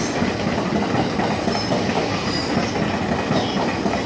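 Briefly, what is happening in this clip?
E231 series 800 electric commuter train running past close by, its wheels clattering steadily over the rail joints.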